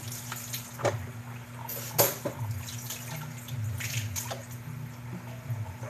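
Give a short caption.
Mushrooms and fish simmering in their own liquid in a wok over a gas flame, bubbling with small pops.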